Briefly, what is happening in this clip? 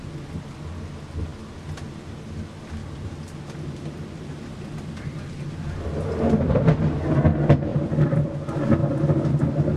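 Thunderstorm: steady rain falling.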